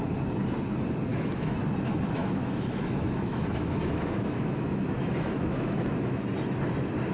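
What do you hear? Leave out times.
An R142 New York City subway car running along the track, heard from inside the car: a steady rumble of wheels on rail, with a few sharp clicks over the joints and a faint high steady whine.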